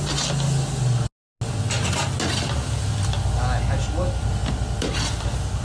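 Shrimp sizzling in a large aluminium pan of fried onions and spices while a metal spatula stirs them, scraping and clanking against the pan now and then over a steady low hum. The sound cuts out completely for a moment a little after one second.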